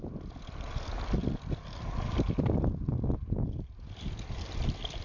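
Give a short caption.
Wind buffeting the microphone of a camera on a moving bicycle, with a steady low rumble and irregular small rattles from the bike and its wire basket rolling over the asphalt.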